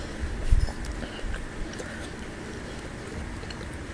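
A person eating pozole from a spoon: chewing and mouth sounds with faint clicks, and a few low thumps in the first second and a half.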